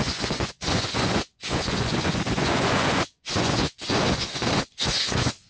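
Compressed-air blow gun blasting air through a small two-stroke carburetor body to clear its passages: about six short bursts of hissing air, each cut off sharply.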